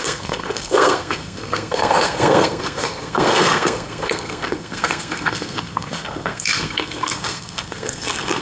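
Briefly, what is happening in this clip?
Close-up eating sounds: big bites into a McDonald's Grand Mac burger and wet chewing, with many short, irregular mouth clicks and smacks.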